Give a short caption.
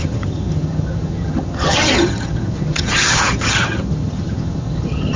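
Black Sharpie marker drawn along a plastic ruler across paper.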